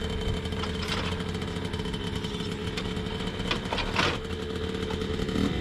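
An engine idling steadily, with several sharp clanks and knocks as a dirt bike is pulled off a hitch-mounted motorcycle carrier; the engine note falls near the end.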